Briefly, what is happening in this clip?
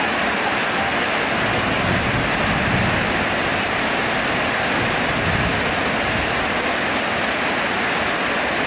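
Heavy rain falling steadily in a dense, even hiss.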